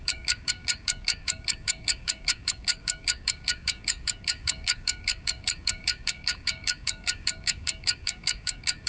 Unnamed Road, Malton, UK - pocket watch ticking number two ...
pocket watch ticking number two ... a waltham moon pocket watch made 1960s ... jrf contact mics attached to shell to olympus ls 14